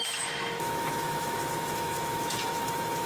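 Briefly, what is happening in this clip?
Power hammer striking a glowing steel axe blank with irregular, sharp blows as a punch is driven through the hot steel to open the axe's eye. A steady machine hum runs underneath.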